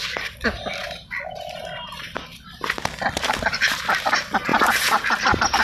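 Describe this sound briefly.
Domestic ducks quacking.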